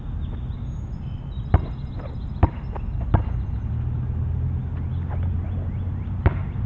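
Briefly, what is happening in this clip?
A basketball bouncing on an asphalt court.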